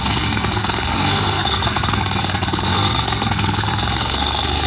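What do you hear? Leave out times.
Flex-wing microlight trike's engine and pusher propeller running, with the revs rising and falling a few times as it taxis away.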